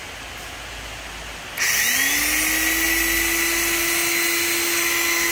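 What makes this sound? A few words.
power tool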